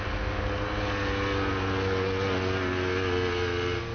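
Vintage two-stroke racing snowmobiles running at speed, their engines holding a steady high note that wavers slightly in pitch. Near the end the sound changes as one sled runs close by.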